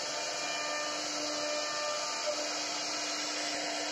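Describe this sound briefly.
CNC wood router's spindle cutting a carved scroll pattern into a wooden board, with its dust extraction drawing air: a steady whine and hiss, with higher tones that come and go as the cutter moves, and a few brief louder swells.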